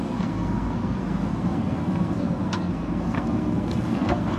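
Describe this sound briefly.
JCB 3DX backhoe loader's diesel engine running steadily under load while the backhoe arm digs and swings.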